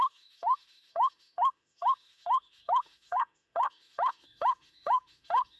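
A bird call, a short rising note repeated evenly a little over twice a second at a steady level: the lure call at a bird trap.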